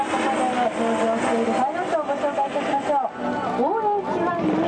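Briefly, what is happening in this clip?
Kawasaki OH-1 helicopter flying overhead with its rotor and turbine engines running, under the indistinct chatter of people talking nearby.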